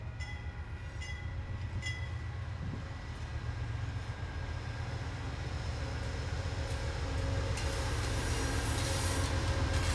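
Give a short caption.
Amtrak California diesel locomotive sounding its horn on approach.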